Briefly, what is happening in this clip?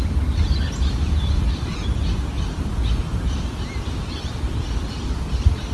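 Woodland ambience: scattered bird calls over a low, steady rumble.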